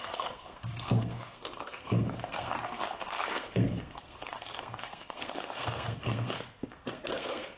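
Plastic bag crinkling and rustling as it is pulled off an oil-packed four-jaw lathe chuck, with a few soft low thumps from the chuck being handled.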